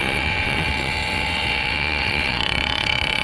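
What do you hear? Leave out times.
Small 50cc engine on a motorised bicycle running at a steady speed, with wind rumble on the microphone.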